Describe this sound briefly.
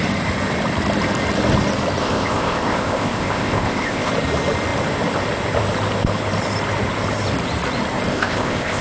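Lake water lapping, a steady watery wash.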